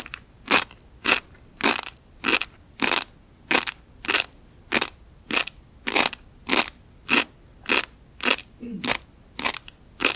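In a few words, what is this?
chewing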